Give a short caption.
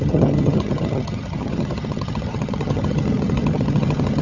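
Two-stroke chainsaw idling.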